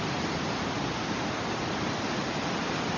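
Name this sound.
ocean waves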